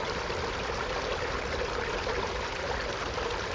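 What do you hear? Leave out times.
Water running steadily out of a corrugated metal culvert pipe and trickling over rocks in a shallow channel.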